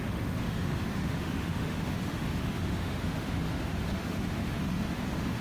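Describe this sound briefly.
Steady rain noise with wind buffeting the microphone, a wavering low rumble under an even hiss.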